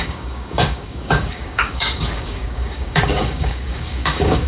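Wooden spoon stirring meat and chicken in a large cooking pot, scraping and knocking against the pot in irregular strokes, with the loudest knock about one and a half seconds in.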